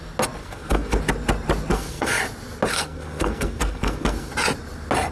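Chef's knife chopping fresh parsley on a plastic cutting board: a run of uneven taps, about three a second, as the blade rocks down through the herbs, with a little scraping between strokes.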